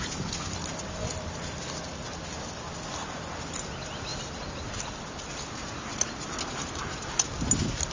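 Footsteps on firm, rippled wet sand: a run of soft, irregular clicks over a faint steady hiss, with a louder rustle and knocks near the end.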